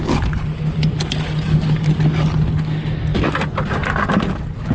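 Rummaging in a tool bag for a multimeter, with scattered clicks and rustles, over a steady low machine hum from rooftop HVAC equipment.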